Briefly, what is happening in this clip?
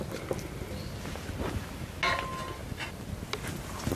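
A knife chopping food on a board.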